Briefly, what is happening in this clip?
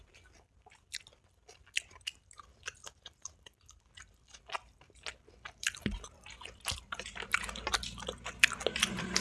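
Close-miked eating sounds: irregular chewing and biting with wet squishing of rice and dal mixed by hand and occasional crunches of crisp fried brinjal.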